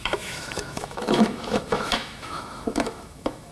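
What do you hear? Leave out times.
A pry bar levering and tapping at an engine's valve cover to work it loose, giving a string of irregular light clicks and knocks.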